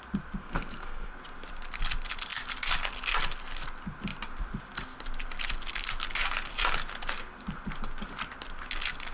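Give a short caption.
Foil trading-card packs being handled, stacked and torn open on a table: irregular sharp clicks and taps of packs and cards, with some wrapper crinkling.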